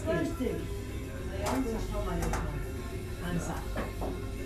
Innsbruck, Österreich - annemaries café
annemaries café, amraser str. 1, innsbruck
Innsbruck, Austria, 1 January 2015